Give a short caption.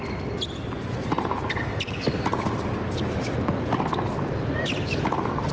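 Tennis rally on a hard court.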